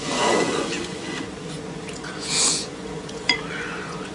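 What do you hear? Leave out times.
A ceramic bowl and wooden spoon being handled at a table: a few light knocks and clicks and two short scraping sounds, over a faint steady hum.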